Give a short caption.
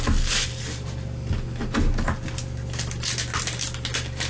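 Trading cards and their pack packaging being handled: irregular crinkling, rustling and sharp slides of cards against one another.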